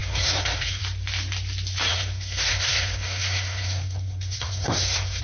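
Taped plastic wrapping being crinkled and torn open by hand, with sharper rips about 2, 3 and 5 seconds in.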